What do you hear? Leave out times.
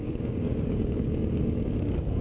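Suzuki DR-Z400S single-cylinder four-stroke engine running steadily under way on a gravel trail, mixed with wind and road noise.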